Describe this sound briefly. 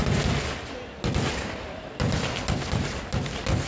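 Festival fireworks display.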